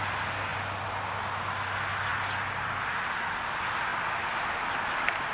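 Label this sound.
ambient noise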